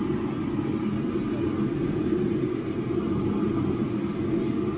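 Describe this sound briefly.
Steady low machine rumble, even throughout with no distinct events.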